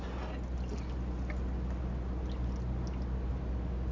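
Water trickling and dripping off a freshly wet-cut ceramic tile and the wet tile saw's table, with a few small drips, over a steady low hum.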